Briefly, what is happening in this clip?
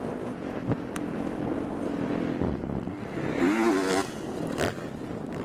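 Yamaha YZ450F four-stroke single-cylinder motocross bike engine heard from on board while racing, the revs climbing and dropping repeatedly through throttle changes and gear shifts.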